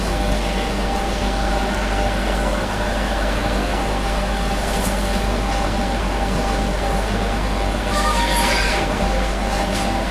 Soundscapes > Urban
Recording the moment when the train is stopped.